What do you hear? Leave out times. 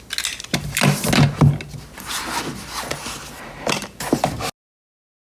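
Close-up handling sounds of a paperback being set down and opened on a desk: rustling paper and cover, with irregular crisp clicks and light taps.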